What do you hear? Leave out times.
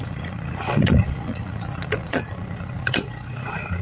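Irregular sharp clicks and metal taps from a screwdriver and fingers working on a Larsen & Toubro MK1 contactor in a motor starter box, over a steady low hum.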